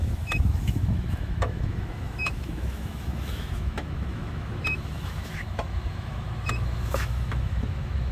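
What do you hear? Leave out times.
Handheld paint thickness gauge giving a short high beep each time it is pressed to the car's body panels.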